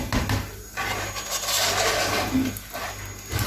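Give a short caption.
Stuffed toast frying in a nonstick pan with a light sizzle, while a spatula taps and scrapes against the pan as it pushes the toast around.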